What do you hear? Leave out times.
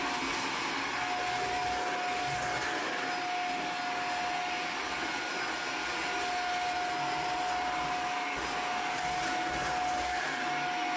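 Vacuum cleaner running steadily, its motor's steady whine dropping out briefly a few times.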